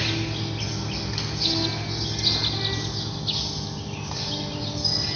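Scattered faint bird chirps over a low steady hum in a large hall.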